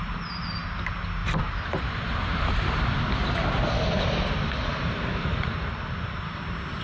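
Steady outdoor background noise like distant traffic, swelling a little in the middle, with two sharp metallic clicks about a second in as a hand shaping tool works the edge of a sheet-metal panel.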